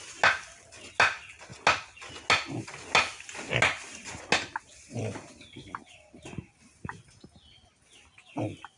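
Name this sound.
pig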